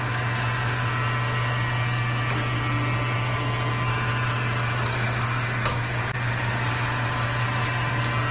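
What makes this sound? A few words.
power shear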